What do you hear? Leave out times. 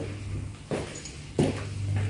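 A fabric curtain pulled aside by hand.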